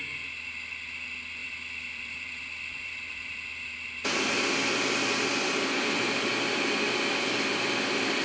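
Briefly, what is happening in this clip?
CNC vertical milling machine cutting titanium knife scales with an end mill under flood coolant, heard as steady machine-shop running noise.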